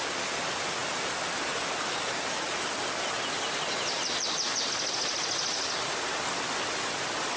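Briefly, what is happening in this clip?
Steady rush of a shallow forest stream flowing over rocks. Songbirds sing short, rapid high trills over it several times, one of them ending in a run of quick falling notes.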